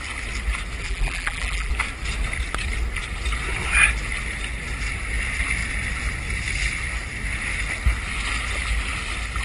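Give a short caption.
Water sloshing and splashing around a sea kayak paddled through wind-driven chop, over a low wind rumble on the microphone.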